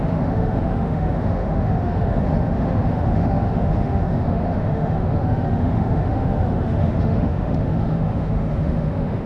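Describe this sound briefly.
Steady road and tyre noise with a constant low hum from a car driving at speed, heard from inside the cabin.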